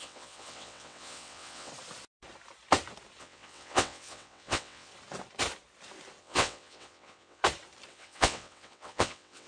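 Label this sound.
chopping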